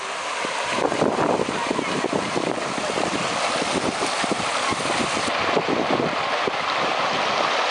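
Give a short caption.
Floodwater gushing up out of the road surface at a drain and splashing: a steady rush with irregular splashes throughout.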